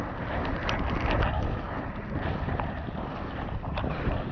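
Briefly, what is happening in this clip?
Orbea Rallon mountain bike ridden fast down a wet trail: wind buffeting the helmet or chest camera's microphone over a steady rush of tyre noise, broken by frequent short knocks and rattles as the bike hits roots and rocks.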